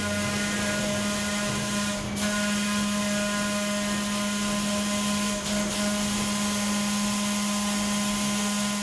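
Electric trolley car running along the track, heard from inside: a steady motor and gear hum at one pitch over a loud rush of wheel and track noise, with brief dips about two and a half and five and a half seconds in.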